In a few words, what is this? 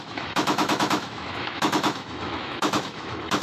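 gunfire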